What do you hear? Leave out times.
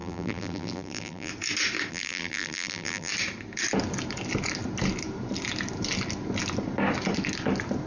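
Wooden chopsticks stirring mashed boiled egg, tuna and mayonnaise in a glass bowl.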